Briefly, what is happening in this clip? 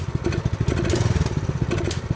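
Baja Warrior mini bike's 200cc single-cylinder engine, breathing through a Honda GX200 muffler, just started on the first pull and idling with a steady rapid putter.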